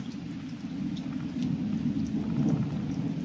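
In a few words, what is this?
thunderstorm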